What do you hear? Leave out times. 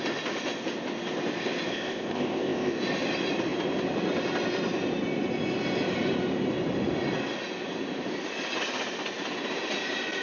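Freight cars of a manifest train rolling past (autoracks, covered hoppers and tank cars), their wheels clacking over the rail joints.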